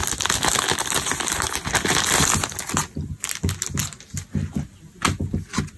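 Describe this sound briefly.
Packaging crinkling and rustling as it is handled.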